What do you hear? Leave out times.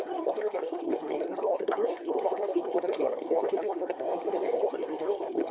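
Air bubbling up through aquarium water: a dense, steady stream of small, quick gurgles with no pause.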